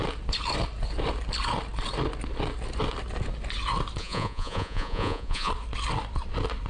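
Close crunching of frozen shaved ice: a steady run of crisp, crackling crunches, several a second, as the ice is bitten, chewed and broken apart.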